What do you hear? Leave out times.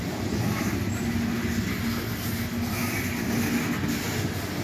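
Loaded Norfolk Southern coal hopper cars rolling past on the rails: a steady, continuous noise of steel wheels running on track.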